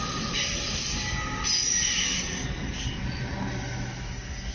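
TransPennine Express Class 802 bi-mode train pulling out of the platform and rolling past close by. The running noise fades steadily through the second half as the end of the train draws away.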